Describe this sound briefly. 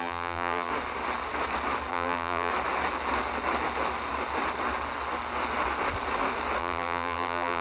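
Steady static hiss from an Eton portable radio's speaker, with no broadcast coming through.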